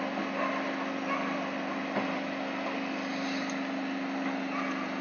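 Steady low drone of vehicle engines running, with a single knock about two seconds in.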